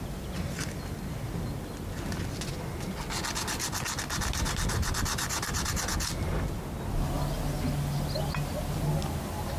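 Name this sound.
sandpaper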